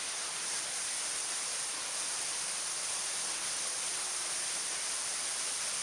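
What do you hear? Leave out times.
Small waterfall inside a mine tunnel: thin streams of water falling down a rock face and splashing, a steady hiss with no pauses.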